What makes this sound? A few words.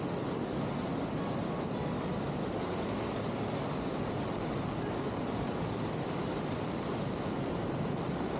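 waterfall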